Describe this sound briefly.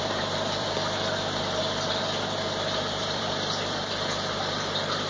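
Steady low hum of aquarium equipment running, a mains-driven pump.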